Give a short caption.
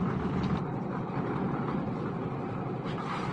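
Portable concrete mixer's engine running steadily while the drum turns.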